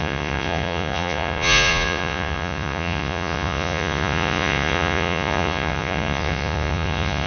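Indistinct background voices over a steady low hum. About one and a half seconds in comes a brief, loud, high-pitched sound.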